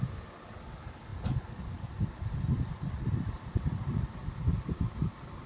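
Handling noise on a camera microphone: irregular low bumps and rubbing as the camera is moved about close over the cloth.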